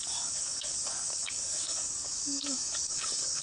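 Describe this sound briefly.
A steady high-pitched chorus of insects, crickets or similar, with scattered sharp clicks from chewing and lip-smacking while eating by hand.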